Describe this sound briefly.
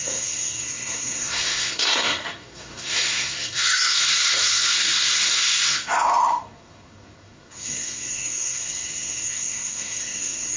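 LEGO MINDSTORMS EV3 motors and plastic gears whirring as a brick-sorting robot drives along its row of bins, in two stretches of steady high whine. Between them comes a louder, rattling run of the mechanism, and there are a couple of sharp clacks.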